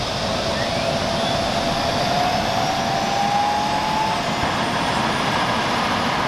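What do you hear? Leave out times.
Airbus H135 P3 helicopter running on the ground with its rotor turning: the steady, loud noise of its twin Pratt & Whitney PW206B3 turboshaft engines and rotor, with a high turbine whine slowly rising in pitch.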